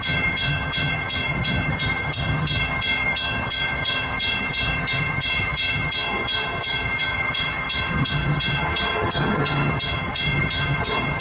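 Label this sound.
crossing bell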